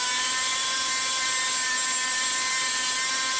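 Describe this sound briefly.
Central Pneumatic air die grinder with a rotary rasp, cutting to enlarge a hole in a steel bracket.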